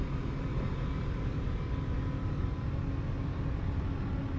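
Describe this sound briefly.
Heavy truck engine running steadily at a fast idle, its pitch rising and falling slightly a couple of times.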